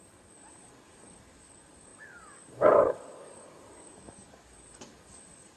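Greater kudu cow giving a single short, loud bark about two and a half seconds in: the species' alarm call.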